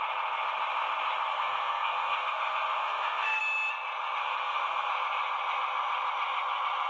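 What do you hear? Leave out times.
Model V100 diesel locomotive running with its train of coaches, a steady running noise throughout.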